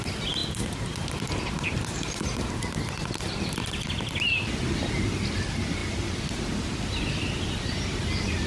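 Wood campfire crackling, with many sharp pops over a low steady rumble; the pops die away about four and a half seconds in. After that, only faint outdoor background remains, with a few faint bird chirps.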